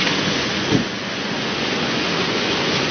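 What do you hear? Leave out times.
Steady rushing street ambience.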